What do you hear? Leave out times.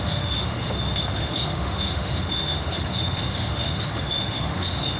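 Steady high-pitched chirring of insects, cricket-like, pulsing continuously over a low background rumble.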